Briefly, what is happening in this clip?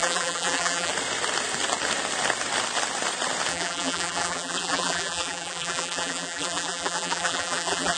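Heavy rain falling close to the microphone, a steady, dense crackle of drops.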